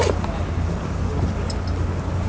Broadway Market, Hackney, London, UK - Walk Through Broadway Market to Regents Canal
A walk through Broadway Market in Hackney, East London up to Acton's Lock on Regents Canal and back down into the market. Recorded on a Roland hand-held digital recorder (R-05?) with in-built stereo mics.
Greater London, England, United Kingdom, 17 October 2010